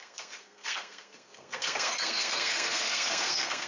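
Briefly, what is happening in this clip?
Metal items being handled, clinking and clattering in a series of sharp knocks.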